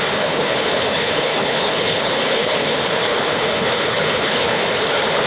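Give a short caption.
Cessna Citation 560XL's Pratt & Whitney PW500-series turbofan spooling up during engine start.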